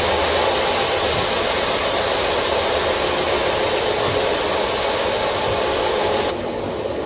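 Steady rushing machine noise with a faint hum, running evenly and dropping a little in level about six and a half seconds in.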